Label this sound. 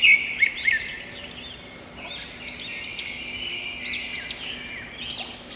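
deep frying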